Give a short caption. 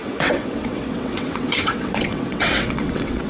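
Raw eggs being cracked on the rim of a stainless steel mixing bowl.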